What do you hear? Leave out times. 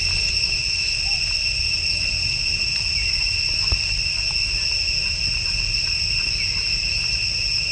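Steady insect drone, one unbroken high tone with a fainter one above it, over a low rumble.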